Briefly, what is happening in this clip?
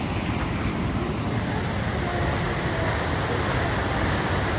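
Kivach waterfall on the Suna River.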